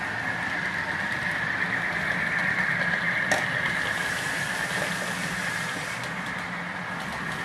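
Model railway locomotive's sound module playing a steady engine rumble through its small speaker, with a constant high whine and a single click about three seconds in.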